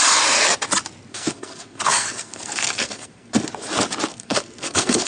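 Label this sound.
cardboard box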